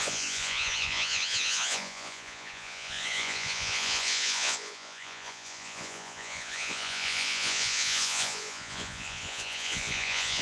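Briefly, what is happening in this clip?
Radio-controlled race cars on a dirt track: high-pitched motor whines that rise and fall again and again as the cars accelerate, brake and pass.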